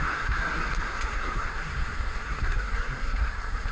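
A cargo bicycle rolling along a road, heard as steady low wind rumble on the microphone and road noise, with a few short knocks scattered through.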